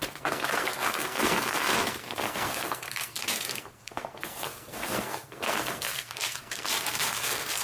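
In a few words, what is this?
crinkling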